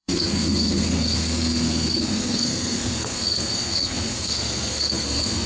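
After a moment of silence, crickets chirping steadily, about two chirps a second, over a constant high insect hum. A brief louder sound near the end.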